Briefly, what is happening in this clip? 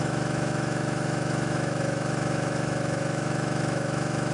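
Window water-penetration test rig running: a loud, steady mechanical drone with a hiss of water spraying from the rain-rack nozzles onto the glass.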